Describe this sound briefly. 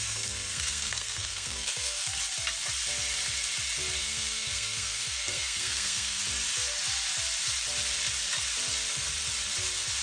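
Pork, potato and green pepper strips sizzling in hot oil in a frying pan while being stir-fried with chopsticks.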